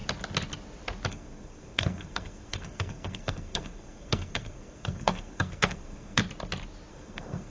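Computer keyboard keys clicking as a web address is typed, in quick irregular runs of keystrokes with a short pause about one and a half seconds in.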